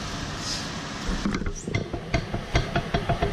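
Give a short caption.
A slotted metal spatula clatters and scrapes against a frying pan in a string of sharp knocks and clicks as a folded crêpe is worked and lifted out, over a steady fan-like background noise.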